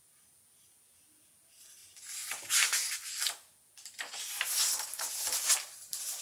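Paper pages of a picture book being turned by hand: two stretches of rustling and flapping paper, the first starting about one and a half seconds in.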